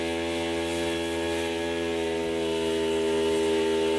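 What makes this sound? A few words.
engine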